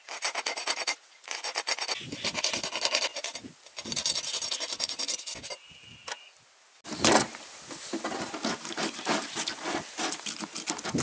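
A large whole catfish being scraped clean, in fast rough rasping strokes that come in runs. About halfway through there is a short pause and a single sharp knock, then the scraping goes on more quietly.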